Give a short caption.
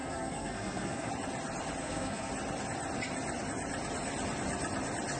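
Toilet paper and kitchen towel converting line with nested embossing lamination running steadily: a continuous mechanical rush of noise with a constant hum-like tone, unchanging in pace.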